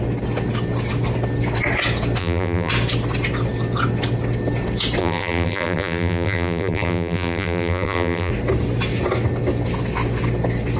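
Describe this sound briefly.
Close-up eating sounds of balut being eaten: chewing.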